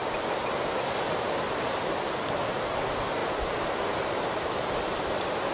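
Steady outdoor background noise, an even hiss, with a few faint short ticks.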